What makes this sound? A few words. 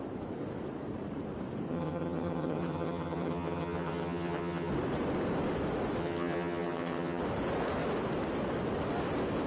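wind noise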